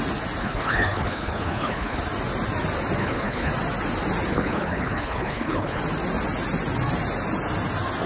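Tsunami floodwater surging down a street, a steady rushing of water with no break.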